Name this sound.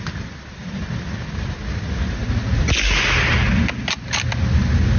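rifle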